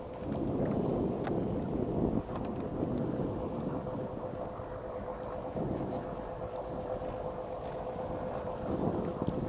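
Wind rumbling on the microphone over water lapping at a sea kayak's hull, with a steady hum underneath and a few light splashes.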